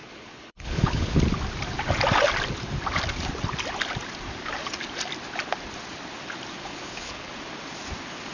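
People wading barefoot through shallow river water, with splashes and thumps from their steps that start loud about half a second in and ease into a steadier sloshing and trickling of water.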